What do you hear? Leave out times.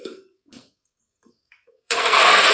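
Electric countertop blender grinding tomatoes, shallots and garlic with water into a spice paste. A few short knocks come first.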